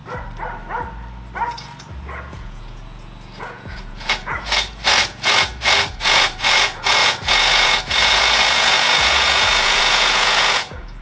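Impact wrench working a wheel lug nut: about nine short blips of hammering, then held on for nearly three seconds before it cuts off suddenly.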